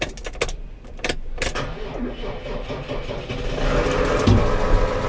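Clicks and a key rattle, then the Case Puma 220's six-cylinder diesel engine starting: it builds up, catches with a sharp thump about four and a half seconds in, and runs steadily after.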